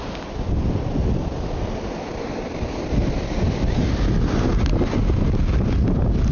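Wind buffeting the microphone in a loud low rumble over the wash of ocean surf breaking on the beach, growing louder about three seconds in.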